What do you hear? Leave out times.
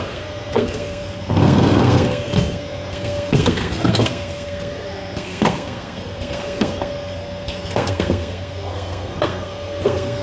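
Automatic cup-mask production line running.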